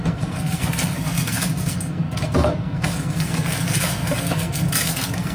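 Food-preparation handling at a kitchen counter: faint scrapes and light clatter, with one knock about two and a half seconds in, over a steady low mechanical hum.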